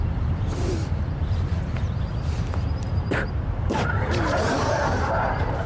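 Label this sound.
twigs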